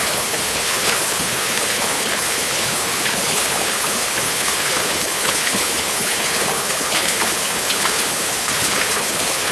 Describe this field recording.
Stream of sound, Cicadas sound, Waterwheel, Hot weather, Zoom H2n MS+XY